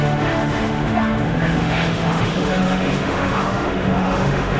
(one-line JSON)
{"title": "berlin, reuterstraße: verkehrsinsel - public events, mixing sounds", "date": "2014-06-21 22:15:00", "description": "mixing sounds of soccer world championship public viewing and a band playing during the fête de la musique, Berlin\n(unedited log of the radio aporee stream, for a live radio session as part of the ongoing exploration of topographic radio practises, iphone 4s, tascam IXY2, primo em 172)", "latitude": "52.49", "longitude": "13.43", "altitude": "43", "timezone": "Europe/Berlin"}